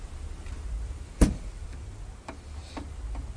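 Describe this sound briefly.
Scattered metal clicks and knocks from hands fitting a metal electrical box onto its conduit fittings.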